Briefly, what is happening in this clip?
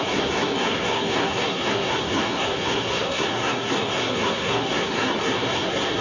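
Old Red Seal flathead welder engine turned over by its electric starter on a weak battery.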